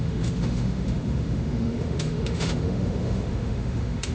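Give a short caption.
Aerosol can sprayed through a lighter flame as a makeshift torch onto burning sneakers.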